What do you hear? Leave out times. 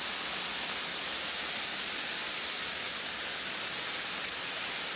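Nabegataki waterfall: a steady, loud rush of falling water.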